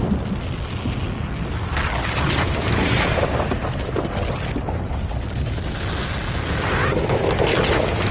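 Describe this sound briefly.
Rockfall during an earthquake.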